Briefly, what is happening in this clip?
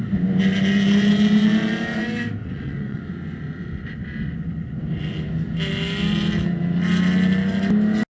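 Porsche flat-six race engine heard inside the cockpit, pulling hard under acceleration, its pitch climbing and dropping back with gear changes and lifts through the corners.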